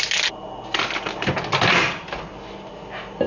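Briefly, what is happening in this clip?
Hamilton Beach microwave.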